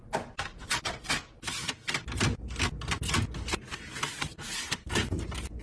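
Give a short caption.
Glass bottles, cartons and plastic organiser trays being set down on refrigerator shelves.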